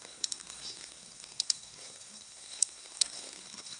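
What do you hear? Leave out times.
Computer mouse clicks and a few keyboard key presses over a steady microphone hiss.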